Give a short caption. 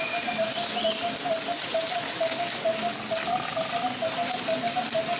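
Plastic snack wrapper crinkling and rustling in irregular little crackles as a macaque picks at it among dry leaves, with a steady, slightly wavering tone in the background.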